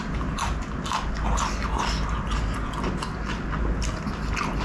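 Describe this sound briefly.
Close-miked chewing and biting of chicken samosa pastry and a raw green chilli, with many sharp, irregular crunches and crackles throughout.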